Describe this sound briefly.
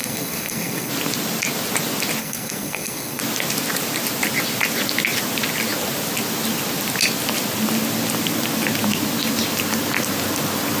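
A cat chewing soft canned fish: faint, irregular wet clicks and smacks from its mouth.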